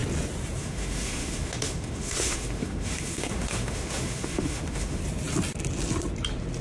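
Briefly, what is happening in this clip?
Cardboard shipping carton being opened by hand: packing tape slit and torn, with sharp clicks and knocks of the cardboard flaps.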